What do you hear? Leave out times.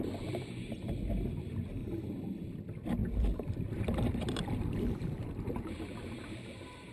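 Scuba regulator breathing heard underwater.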